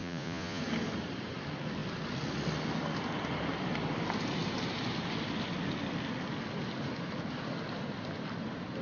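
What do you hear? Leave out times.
Steady rushing noise of heavy storm surf breaking and wind.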